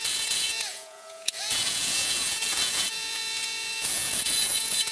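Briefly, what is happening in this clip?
Wood lathe running with a steady hum while a hand-held turning tool cuts the spinning spalted maple workpiece.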